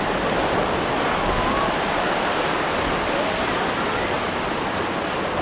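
Ocean surf breaking and washing onto a sandy beach, a steady rush of waves, with faint voices of people in the background.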